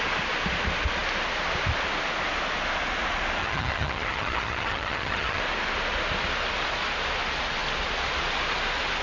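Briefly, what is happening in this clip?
Small waterfall rushing steadily over rocks into a mountain stream, a constant even roar of water.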